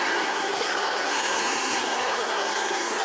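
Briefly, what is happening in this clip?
1/10-scale RC racing trucks lapping a dirt oval: a high-pitched motor whine that rises and falls as the trucks speed up and slow down, with tyre and running noise underneath. Louder swells come several times as trucks pass close by.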